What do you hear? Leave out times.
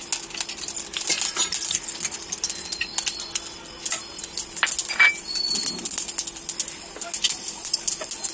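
Whole spices and a bay leaf crackling and sizzling in hot oil in a non-stick wok, with sharp pops and spatula clicks.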